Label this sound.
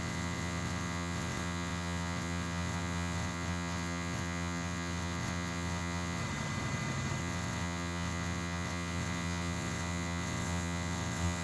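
engine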